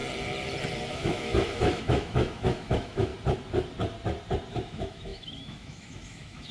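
GWR steam railmotor No. 93 pulling away. Steam hisses steadily at first, then comes a quick beat of exhaust chuffs, about four a second, which fades as the railmotor draws off. The hiss rises again near the end.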